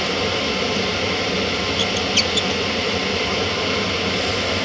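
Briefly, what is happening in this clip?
Small benchtop metal lathe running steadily, with short, light metallic clinks of brass cartridge cases being handled in three small clusters.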